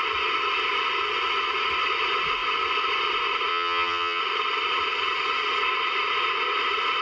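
Steady static hiss from a Ranger VR-9000 11-meter multimode radio's receiver as it is stepped up through empty lower-band channels around 26.7 MHz, with no station coming through.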